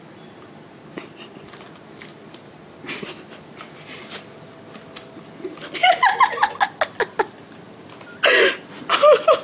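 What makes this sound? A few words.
laughter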